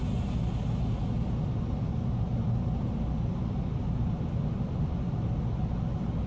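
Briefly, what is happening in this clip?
Steady low rumble and hum of electric trains standing at a station platform, heard from inside a passenger car.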